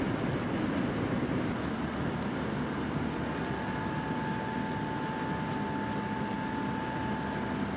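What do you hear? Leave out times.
Steady rushing road noise of a car driving on a wet, icy highway, heard from inside: tyres on the wet surface and wind over the body, with engine hum beneath.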